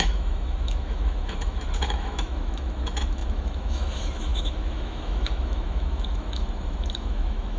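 Close-up eating sounds: a person chewing mouthfuls of fish soup and rice from a spoon, with sharp spoon and mouth clicks, most of them in the first three seconds, over a steady low hum.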